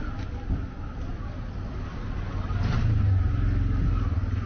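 A motor vehicle's engine passing close by in the street, growing loudest about three seconds in and then slowly fading.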